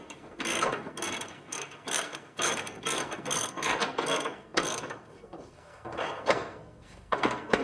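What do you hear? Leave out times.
Hand ratchet wrench clicking in repeated runs of rapid clicks with short pauses, as the Rover 3-Litre's front subframe mounting bolts are tightened.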